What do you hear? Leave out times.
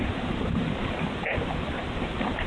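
Mother cat licking a newborn kitten clean: faint, irregular wet licking and mouth clicks.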